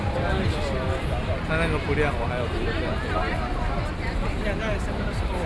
east Nanjing Road, Shanghai - Walking on the road
Walking on the road, walking in the Business Store hiking area, Very many people and tourists, Binaural recording, Zoom H6+ Soundman OKM II
Shanghai, China, 23 November 2013